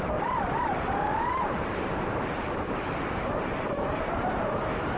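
Racing quadcopter's four Cobra 2207-2600 brushless motors and HQ tri-blade props whining under throttle over a loud rushing noise, heard from a camera on the drone. The whine wavers quickly up and down in pitch early on, then glides more slowly, following the throttle.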